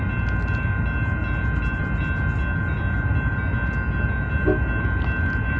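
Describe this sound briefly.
Distant ACE commuter train with its SC-44 diesel locomotive running.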